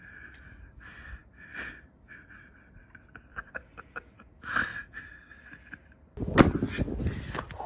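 Short, wheezy bursts of stifled breathing or laughter close to the microphone, repeating every half second or so. About six seconds in, loud rustling and handling noise take over as the camera is carried off.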